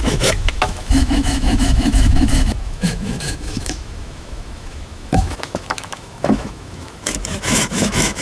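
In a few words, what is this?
hand saw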